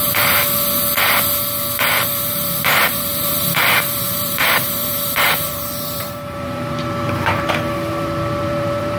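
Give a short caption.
TIG welding arc from a Multipro TIG 200A-SA IGBT DC inverter welder set to about 128 amps.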